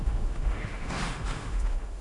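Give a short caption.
Massed cavalry horses stamping and shuffling over a low rumble.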